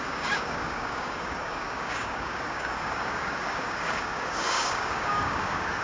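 City street traffic: a steady rumble and hiss of cars passing, with a few short sharp ticks and a slightly louder passing vehicle about four and a half seconds in.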